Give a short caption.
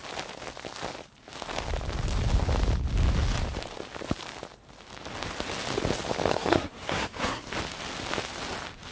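Close-miked ASMR trigger sounds: dense crackling and rustling of an object rubbed and tapped against a binaural microphone, like ear-cleaning noise.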